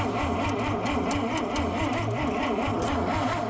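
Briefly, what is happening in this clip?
The long-dormant engine of a 1955 Chevrolet barn-find pickup cranking on the starter and firing unevenly as it tries to start for the first time.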